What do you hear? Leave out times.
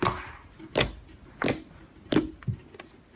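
Glossy purple slime with small beads mixed in, being poked, pressed and folded by hand in a plastic tub.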